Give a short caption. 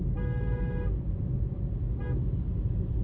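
Steady engine and road rumble inside a moving car's cabin.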